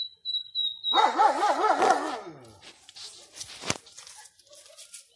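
A nightingale repeats a short, high whistled note four or five times. About half a second in, a dog breaks in with a loud howl lasting over a second, wavering in pitch and falling away, followed by faint clicks and one sharp tap.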